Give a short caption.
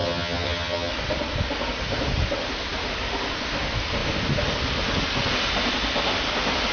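Oil-fired X-class steam rack locomotive of the Nilgiri Mountain Railway approaching on the rack section: a steady steam hiss that grows louder as it draws nearer.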